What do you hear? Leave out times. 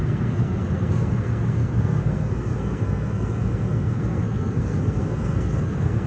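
Steady low drone of a cargo ship under way.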